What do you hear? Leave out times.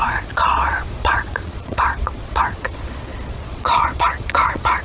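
A woman whispering close to the microphone.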